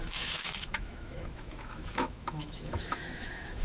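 Gloved hands handling a capped syringe as it goes into a sharps container: a brief rustle about half a second in, then a few light plastic clicks.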